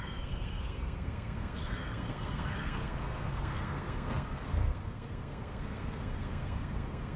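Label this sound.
vehicle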